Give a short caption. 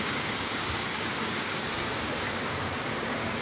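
Fountain jets splashing into a pool: a steady rush of falling water.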